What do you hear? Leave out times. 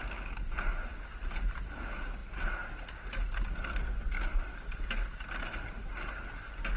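Rowing eight under way.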